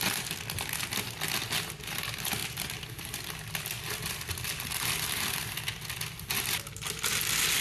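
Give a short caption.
A plastic bag of dry cake mix crinkling as it is handled and opened.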